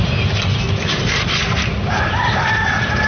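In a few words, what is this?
rooster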